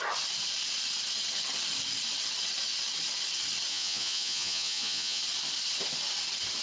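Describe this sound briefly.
Instant Pot electric pressure cooker venting steam through its pressure-release valve in a steady hiss: a quick release of pressure after cooking, done to let the float valve drop.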